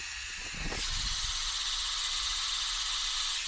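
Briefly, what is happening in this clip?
Pink noise test signal playing through a car's right tweeter for a moving-mic measurement: a steady hiss, almost all of it in the treble.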